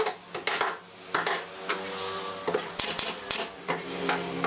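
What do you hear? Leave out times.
Nail gun firing into a wooden shelf joint.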